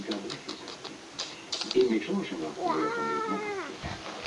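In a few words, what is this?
meow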